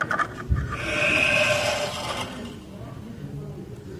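A few clicks as a newly fitted garden tap is handled, then a hiss of about a second and a half with a faint whistle as the tap is opened wide and water rushes through it.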